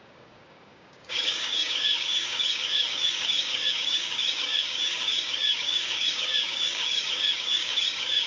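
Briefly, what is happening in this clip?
Motors of a small, low-cost delta robot running as its three arms move rapidly.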